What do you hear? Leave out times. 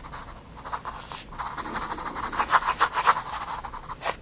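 9B graphite pencil scratching on sketchbook paper.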